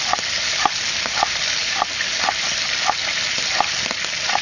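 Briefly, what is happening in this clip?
Chicken pieces deep-frying in a wok of hot oil, a steady sizzle.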